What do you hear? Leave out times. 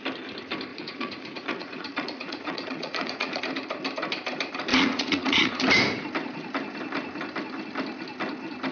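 Nelson Brothers Jumbo 2 1/2 hp stationary gas engine running, a steady fast mechanical clatter over a low hum.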